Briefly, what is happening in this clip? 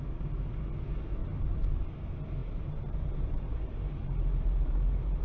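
Steady low road rumble from inside a moving car's cabin: tyre and engine noise picked up by a dashcam while driving at around 40 mph.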